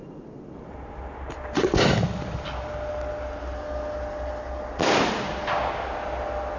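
Homemade aerial ball shell firework: a sharp double bang about one and a half seconds in, typical of the shell being fired from its mortar. About three seconds later it bursts with a second sharp bang that echoes away.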